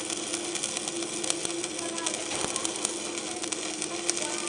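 Stick (MMA) welding arc of an Arc200 inverter welder burning a 3.2 mm electrode at the end of a very long electrode cable (about 170 m): a steady crackling sizzle full of sharp pops, with a steady hum underneath.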